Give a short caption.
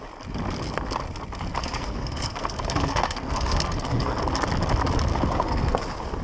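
Mountain bike descending a rough trail at speed: tyres crunching and skittering over loose rock and dirt, the bike rattling and clattering over the bumps.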